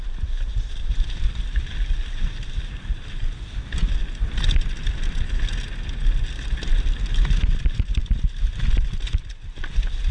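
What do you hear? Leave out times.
Mountain bike riding fast down a rocky gravel trail: tyres rolling over loose stones and the bike rattling, under a steady wind rumble on the microphone.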